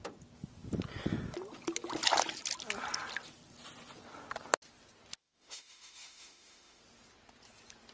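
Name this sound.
fish release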